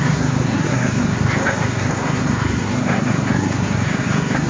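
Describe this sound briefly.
Briggs & Stratton engine of a custom garden tractor running steadily at an even speed as the tractor drives along towing a wagon.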